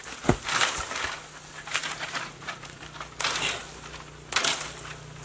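Green coconuts dropped from a palm tree thudding heavily on the ground, twice: about half a second in and near the end. In between come short bursts of rustling from the palm fronds as the climber works the coconuts loose.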